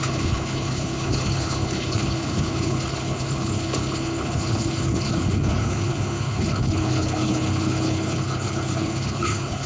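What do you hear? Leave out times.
A telehandler's diesel engine running steadily.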